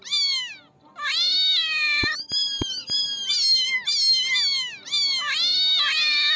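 Cat meowing over and over, high-pitched calls falling in pitch, one short one first and then meows that overlap almost without a break from about a second in. Two sharp clicks come near the middle.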